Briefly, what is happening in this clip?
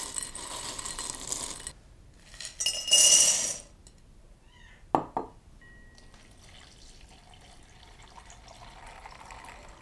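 Dry speckled beans rattling as a hand stirs them in a glass bowl.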